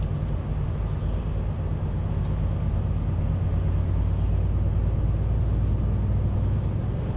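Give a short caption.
Truck's diesel engine and tyre and road noise while driving: a steady low drone.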